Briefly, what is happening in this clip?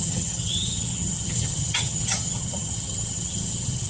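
Steady chorus of crickets and other insects.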